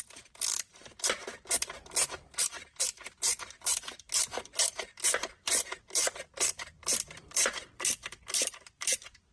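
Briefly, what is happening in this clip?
Hand screwdriver driving small T10 Torx screws back in.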